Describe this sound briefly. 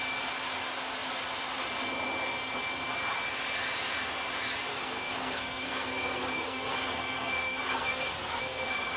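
Handheld electric air blower running steadily, a rush of air with a steady hum and high whine, blowing water off a washed mountain bike.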